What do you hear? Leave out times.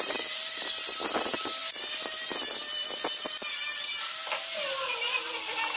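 Angle grinder fitted with a sanding pad running against plywood: a steady high motor whine over the hiss of the abrasive scrubbing the wood and old paint.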